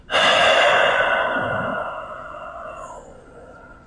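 A man breathes out in one long sigh, loud at the start and fading away over about three seconds.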